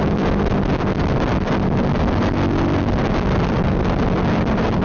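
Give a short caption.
Small motorcycle engine running at road speed under heavy wind rush on the microphone, its note climbing and dropping several times as speed changes.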